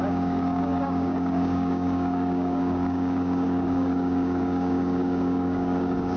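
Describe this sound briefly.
Outboard motor on a wooden cot boat running steadily under way at a constant pitch.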